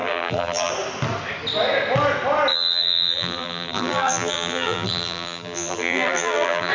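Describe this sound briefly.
Basketball bouncing on a hardwood gym floor amid players' shouts and chatter echoing around a large gym.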